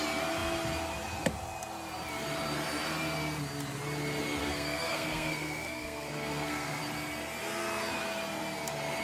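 Hart upright vacuum cleaner running on carpet, a steady motor drone whose pitch shifts a little as it is pushed back and forth. A single sharp click about a second in.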